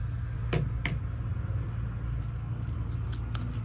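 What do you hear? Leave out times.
Small scissors cutting a sticker sheet in short, irregular snips, over a steady low hum.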